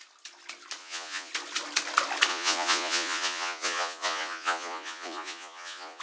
A fish approaching with a fade in
Foleyd in my bathtub with some unfortunate echo